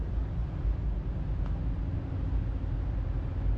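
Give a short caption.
Steady low rumble of fire engines running their pumps to throw water jets.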